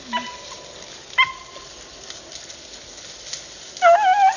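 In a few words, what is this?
beagles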